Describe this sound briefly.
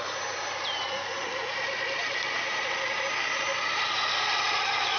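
Electric RC crawler trucks' motors and geared drivetrains whining as they crawl over dirt and through grass, the pitch rising and falling with the throttle.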